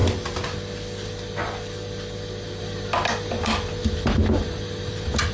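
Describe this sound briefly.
Electric drill running steadily, turning the auger of a metal hand-crank meat grinder as it grinds meat. Irregular clicks and knocks come through the hum.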